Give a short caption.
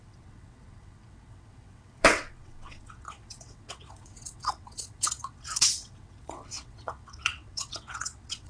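Bubble gum chewed with the mouth close to the microphone: a steady run of wet clicks and smacks.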